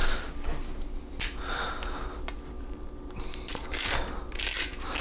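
Hand-held pepper mill grinding pepper over a pot: a quick run of short grinding twists starting past the middle, after a few light clicks as it is handled.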